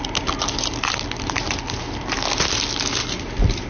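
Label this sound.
crinkling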